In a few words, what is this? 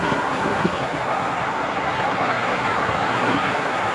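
road traffic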